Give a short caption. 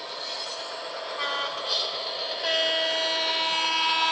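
Sound decoder in a Hornby Class 67 model locomotive playing diesel engine sound through its small speaker, growing louder as the model approaches.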